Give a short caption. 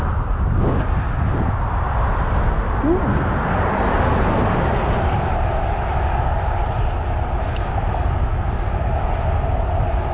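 Wind rushing over the microphone of a camera riding along on a bicycle, a steady loud rush with a deep rumble, mixed with the sound of car traffic on the road alongside, which swells a couple of times as vehicles pass.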